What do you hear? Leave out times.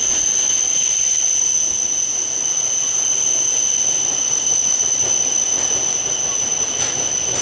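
Shinkansen bullet train running along the station platform, a continuous loud rumble with a steady high-pitched whine held over it.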